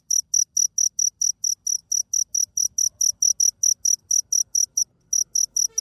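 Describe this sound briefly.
Cricket chirping in rapid, even, high-pitched pulses.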